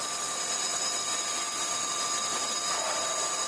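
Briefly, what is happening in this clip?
Die forging hammer running, with a loud steady machine noise carrying several high steady tones.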